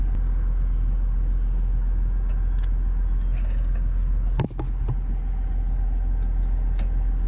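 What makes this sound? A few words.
tractor engine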